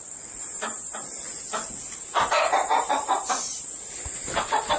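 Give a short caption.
Chickens clucking in a coop.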